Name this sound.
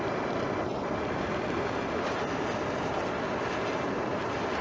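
propane torch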